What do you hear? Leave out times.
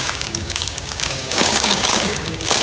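Plastic bag of broccoli florets crinkling as hands pull its top open.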